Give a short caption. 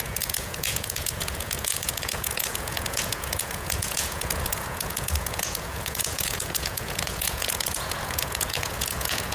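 Wood fire crackling and popping, with dense irregular sharp pops over a low steady hiss of flame.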